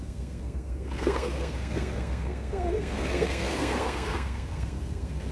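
Surf washing up a sandy beach: the rush of a wave swells about half a second in and fades away near the end.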